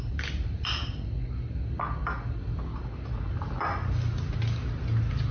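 Cutlery clinking against a dish, about six light clinks at uneven intervals, the loudest about one second and three and a half seconds in, over a low steady hum.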